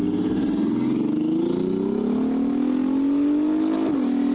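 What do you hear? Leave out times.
Twin-turbocharged Ferrari F12's V12 accelerating hard through the gears.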